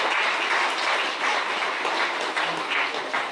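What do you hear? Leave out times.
Audience applauding.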